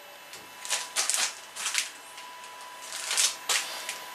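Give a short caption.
Irregular metallic clicks and clanks of steel parts and a spanner being handled as a lathe chuck is fitted and tightened on a rotary table's nose. A faint steady hum runs underneath.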